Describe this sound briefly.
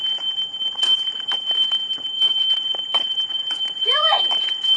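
A steady, high-pitched ringing tone slowly swells louder.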